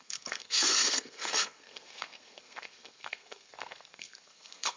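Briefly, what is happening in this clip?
Wooden chopsticks stirring and lifting jjajangmyeon noodles in thick black-bean sauce in a plastic takeout bowl: sticky, wet mixing sounds and small clicks, with a few louder bursts of mixing.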